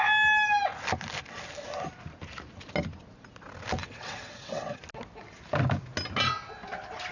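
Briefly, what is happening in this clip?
Kitchen knife cutting through a banana flower heart onto a wooden chopping board, a sharp knock with each stroke.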